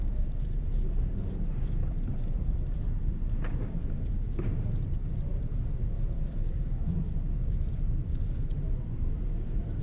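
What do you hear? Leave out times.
Quick, irregular clicking of a MoYu AoShi WR M 6x6 speedcube being turned, over a steady low rumble of hall background noise with faint murmuring voices.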